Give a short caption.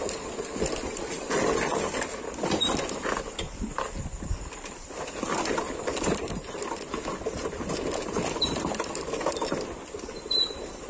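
Irregular rattling and knocking of a vehicle jolting over a potholed road, with a steady high insect drone over it.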